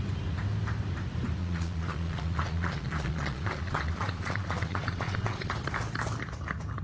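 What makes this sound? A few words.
tapping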